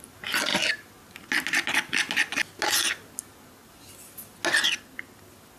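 A metal spoon scraping against glass in several short strokes with pauses between, and a few light clicks.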